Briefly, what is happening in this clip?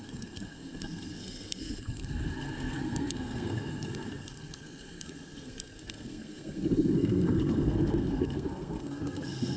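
Scuba regulator breathing underwater.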